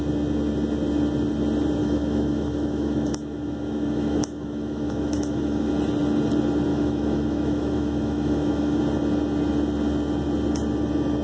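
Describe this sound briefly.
Cabin noise of a Boeing 737 in its climb after takeoff: a steady jet-engine drone with a strong low hum, heard inside the cabin.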